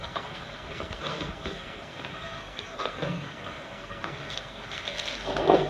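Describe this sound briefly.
Soft scraping and light tapping of a spoon measuring corn flour from a plastic canister into a clear plastic tub.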